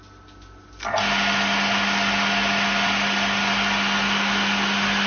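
Small electric water pump switches on abruptly about a second in and runs steadily with a strong motor hum.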